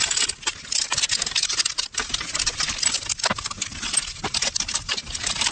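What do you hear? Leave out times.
Hand ratchet clicking as the mounting bolts of a Helix Overdrive fuel-pump drive are run down and tightened. A few separate metal clicks come first.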